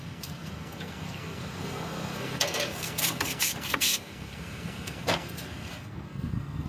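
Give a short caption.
Metal ladle clinking against steel pots and a cup.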